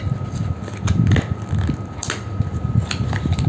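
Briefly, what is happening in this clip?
Camera box and its packaging being opened and handled: irregular clicks, crackles and rustling, over a faint steady high tone.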